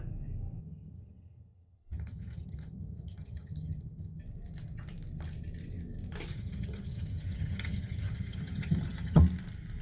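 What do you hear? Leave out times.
Mutton pieces sizzling as they fry in hot oil in a metal karahi.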